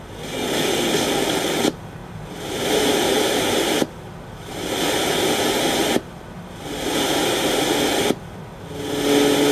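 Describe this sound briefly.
Home-built RDA5807M FM receiver giving out a steady radio static hiss between stations.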